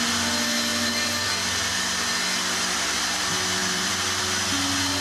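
Wood router with a dovetail bit running steadily while cutting dovetail slots in a board. Its motor pitch drops about one and a half seconds in and rises again near the end.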